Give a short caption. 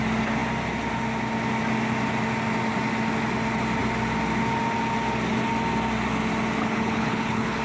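Grapple trucks' engines running steadily to power their hydraulic booms, a constant hum with a steady whine.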